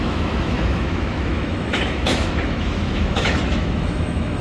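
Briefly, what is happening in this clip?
Lamborghini Urus twin-turbo V8 running at low speed, a steady low rumble without revving.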